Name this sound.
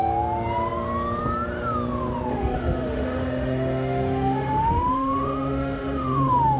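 siren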